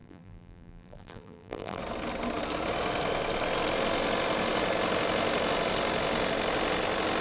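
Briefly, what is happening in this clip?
Bernina sewing machine with a walking foot stitching quilting lines through fabric and batting, running steadily in long runs with brief stops.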